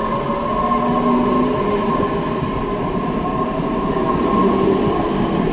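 Tobu 60000 series electric train pulling along the platform. Its electric traction motors make a whine of several steady and slowly gliding tones over a continuous rumble of wheels on rails.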